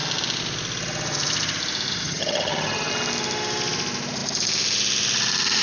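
Sandalled footsteps splashing through shallow rainwater on pavement, with an engine running in the background. The splashing hiss surges about a second in and again from around two-thirds of the way through.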